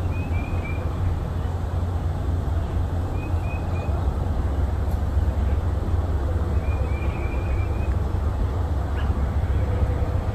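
A small bird singing a short phrase of four or five quick, slightly falling notes, repeated about every three and a half seconds, over a steady low rumble.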